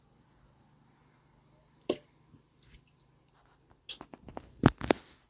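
Sharp clicks and knocks from a long fishing pole being handled and swung out over the water: one about one and a half seconds in, then a quick run of them near the end, the loudest about four and a half seconds in.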